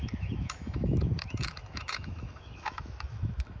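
Handling of a nylon alpine draw sling and its carabiners while an overhand knot in the sling is pulled tight: rustling with scattered light clicks and ticks.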